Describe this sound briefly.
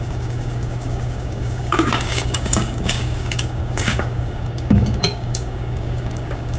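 Wooden chopsticks scraping and tapping against a nonstick frying pan as eggs are broken up and scrambled.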